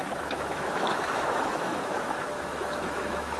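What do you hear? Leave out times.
Sea washing against harbour rocks, a steady rushing noise with a few faint ticks and a low steady hum underneath.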